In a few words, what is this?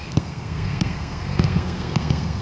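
football kick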